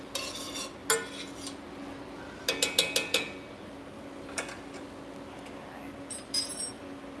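Metal spoon stirring and scraping vegetables in a pot on a stovetop, with sharp clinks of metal against the pot. A quick run of ringing clinks comes about two and a half seconds in, over a steady low hum.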